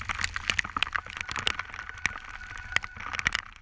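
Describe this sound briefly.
Rain pattering on a GoPro camera housing in a dense stream of sharp clicks, over the steady hiss of bicycle tyres on a wet road and a low wind rumble on the microphone.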